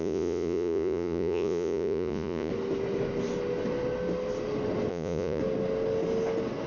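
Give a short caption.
Kintetsu electric train accelerating away from a station.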